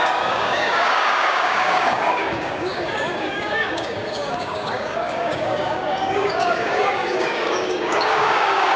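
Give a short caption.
A basketball dribbled on a hardwood gym floor, with short high sneaker squeaks and crowd chatter in a large echoing gym.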